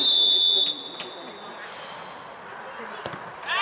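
Referee's whistle blown once for the penalty kick, a single shrill steady note of under a second that fades away. Near the end, players' and spectators' voices break into shouting as the ball goes into the net.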